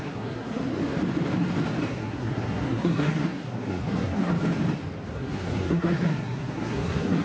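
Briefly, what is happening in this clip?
Double-stack intermodal container well cars of a freight train rolling past, a steady rumble with wheels clicking over the rail joints.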